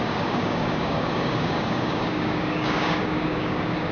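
Fire trucks' engines running steadily, with a brief hiss about three seconds in.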